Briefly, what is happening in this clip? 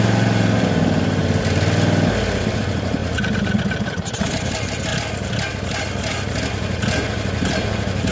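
Briggs & Stratton overhead-valve twin-cylinder engine idling with its air cleaner off.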